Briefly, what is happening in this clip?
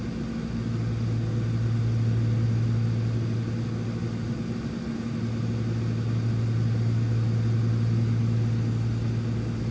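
Cessna 402C's twin turbocharged Continental six-cylinder piston engines and propellers droning steadily, heard inside the cabin.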